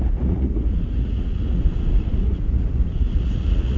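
Wind buffeting a camera's microphone on a tandem paraglider in flight: a steady, loud low rumbling rush of airflow.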